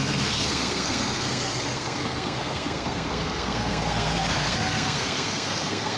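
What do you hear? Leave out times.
Truck engines idling in a queue, a steady low hum. Vehicles pass on the wet road several times, each a swelling rush of engine and tyre noise.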